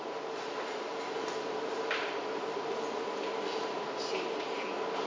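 Whiteboard marker strokes, a few short faint scratches as lines are drawn, over a steady room hum and hiss.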